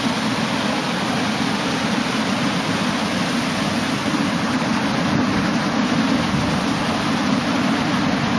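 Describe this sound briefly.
Ocean surf breaking and washing up on the beach, heard as a steady rushing hiss.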